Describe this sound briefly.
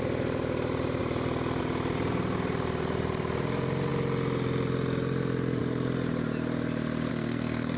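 Porsche 911 Turbo's twin-turbocharged flat-six idling steadily, heard from close behind the exhaust outlets.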